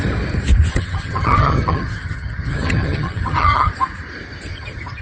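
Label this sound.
chicken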